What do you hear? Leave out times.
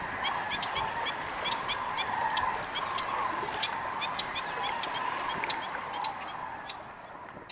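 Dense chorus of a large flock of waterbirds calling across open water.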